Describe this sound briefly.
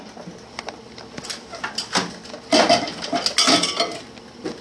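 Microwave door being opened and shut with an object being handled: a string of knocks and clatters.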